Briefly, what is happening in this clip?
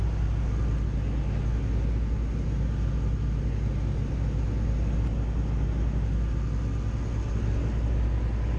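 Steady drone of a Tecnam single-engine light aircraft's engine and propeller, heard from inside the cockpit in level flight. The note stays low and even throughout, with no change in power.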